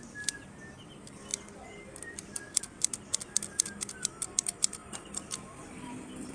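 A blender's metal push-button switch clicking as its button is pressed and released over and over, the freshly oiled mechanism being worked. A few clicks come first, then a quick run of sharp clicks, several a second, from about one and a half seconds in until about five and a half seconds in.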